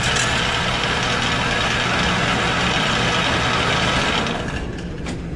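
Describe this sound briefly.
Electric shooting-range target carrier running on its overhead track, carrying a paper target downrange: a steady motor hum with rattling.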